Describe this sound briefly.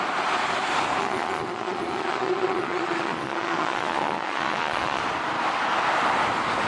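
Motorway traffic: lorries and cars passing one after another, the tyre and engine noise swelling and fading with each vehicle.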